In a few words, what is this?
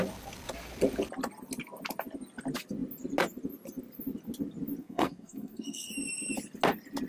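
clay slab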